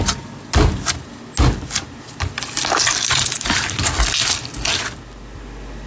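Hand slapping a blob of blue glitter slime three times, sharp wet smacks about a second apart, then squishing and squelching it for a few seconds before the sound stops.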